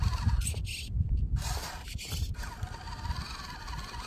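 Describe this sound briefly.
Axial SCX24 micro crawler's small electric motor and gears whining, rising and falling in pitch, with its tyres scraping over rock. Wind rumbles on the microphone throughout, and the sound breaks off abruptly a few times.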